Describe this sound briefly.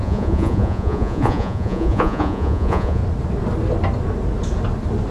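Escalator running, a steady low mechanical rumble with light clicks coming at a regular pace.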